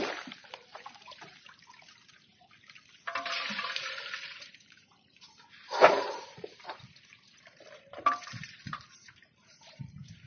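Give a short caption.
Water sloshing, splashing and pouring in spells as a steel bowl scoops water and small fish from a fine-mesh net and tips water back out, with a couple of sharp splashes.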